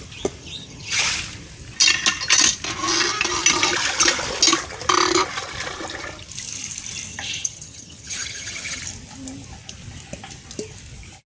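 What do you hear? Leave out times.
Cast-iron hand-pump tubewell being worked by hand: water gushes and splashes out in spurts.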